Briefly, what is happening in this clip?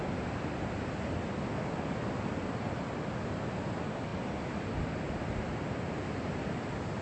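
Rapids of the Niagara River rushing through the gorge: a steady, unbroken rush of white water.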